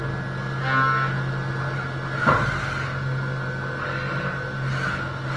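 Doosan CNC machining centre milling a 6082 aluminium plate: a steady machine hum with a constant higher tone, short whines from the cutter at the start and about half a second in, and a sharp clunk about two seconds in. Short bursts of cutting noise follow near the end.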